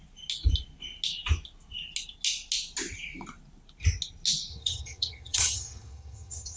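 Irregular small clicks, taps and scrapes of plastic and metal parts as a cheap solar LED lightbulb's metal screw base is handled and worked apart by hand, with a sharper click about five and a half seconds in.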